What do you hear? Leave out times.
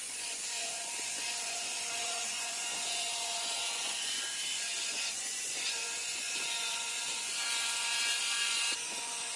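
A few light knocks over a low hum.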